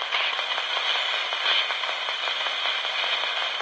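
RadioShack handheld radio sweeping through the AM band as a ghost box, giving steady static hiss and crackle, with brief swells about a third of a second in and again near two seconds.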